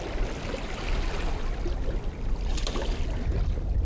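Seawater washing against jetty rocks, with wind buffeting the microphone in a heavy low rumble. A single sharp click sounds near the end.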